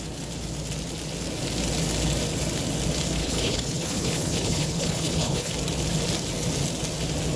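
Chicken thighs and bell peppers sizzling on a Blackstone griddle, a steady crackling hiss that grows a little louder about one and a half seconds in, over a steady low hum.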